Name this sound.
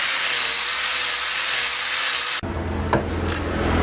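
hatchet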